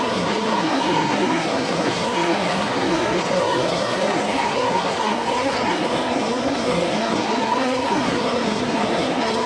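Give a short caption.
Small animal feed pellet mill running steadily while pressing feed into pellets, a loud, even machine noise with a steady high hum through it.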